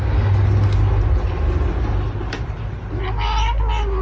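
A cat lets out one long, drawn-out meow starting about three seconds in, holding its pitch, while the cats play-fight. A low rumble fills the first second and a half.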